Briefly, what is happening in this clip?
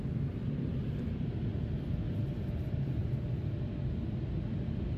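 Touch-free automatic car wash's blower dryers running, a loud steady low rumble heard from inside the car's cabin during the drying stage.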